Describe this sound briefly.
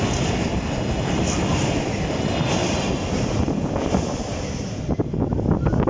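Container freight train wagons rolling past at close range, steel wheels running over the rails in a steady noise.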